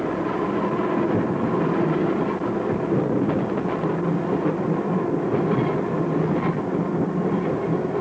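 Sheffield electric tram running along street track: a steady wheel-on-rail rumble with a constant hum underneath.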